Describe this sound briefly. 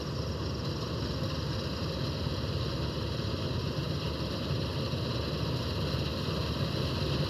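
Combine harvester running steadily while cutting a standing crop, a continuous engine and machinery drone.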